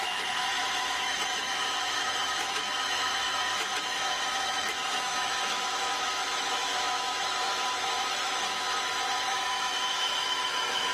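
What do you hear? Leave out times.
Citizen L20 Type VII Swiss-type CNC lathe running its cycle dry, without coolant: a steady machine whine of several tones.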